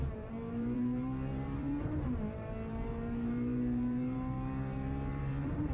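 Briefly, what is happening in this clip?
K20-swapped Honda Civic four-cylinder engine, with intake, headers and exhaust, at full throttle on a drag-strip pass, heard inside the cabin. The pitch climbs in each gear and drops sharply at every upshift, four shifts in all.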